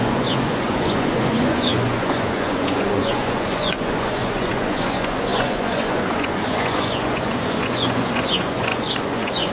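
Many small birds chirping over a steady background hum, the chirps growing dense from about halfway. There is a single sharp click about three and a half seconds in.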